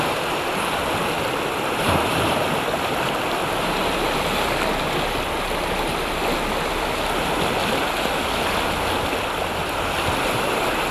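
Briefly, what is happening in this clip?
Whitewater river rapids rushing steadily, a constant churning of fast-flowing water.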